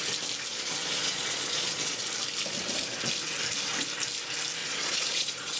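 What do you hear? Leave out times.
Kitchen tap running full onto edamame pods in a plastic colander in a stainless steel sink, the water splashing over the pods and the sink basin.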